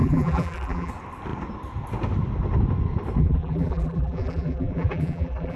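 Trenitalia Minuetto regional train running through the station and pulling away: a low rumble of wheels on rail with scattered clicks, dropping in level about a second in as it recedes.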